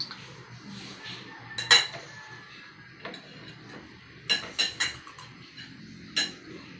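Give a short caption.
Metal spoons and forks clinking against plates while eating: scattered sharp clinks.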